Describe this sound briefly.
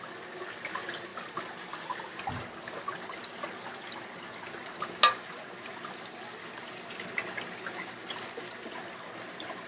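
Water running and trickling from a pipe into a plastic colander of thin raw carp slices, rinsing them in cold water for carp arai. Occasional sharp clicks and knocks.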